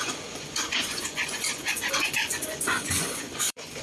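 Small chorkie dog moving about excitedly on a tile floor: a scatter of light clicks and taps, with a few faint whimpers.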